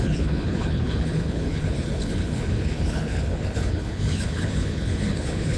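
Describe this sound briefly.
Freight train rolling past close by.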